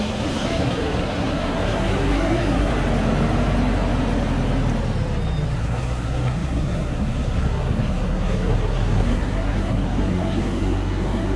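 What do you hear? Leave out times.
Diesel engine of a Thaco Foland FC950 4WD truck laden with acacia logs, running under load as it works slowly down a steep rocky track.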